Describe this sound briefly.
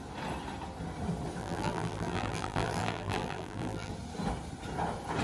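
Volvo EC350D crawler excavator's diesel engine and hydraulics working under load while its steel bucket digs into blasted rock, with stones clattering and scraping against the bucket.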